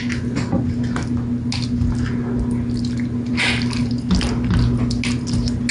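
Plastic spatula stirring a thick, creamy sauce of chicken and vegetables in a nonstick frying pan: soft wet squelching and scraping, with a few louder knocks against the pan about three and a half to four and a half seconds in. A faint steady hum runs underneath.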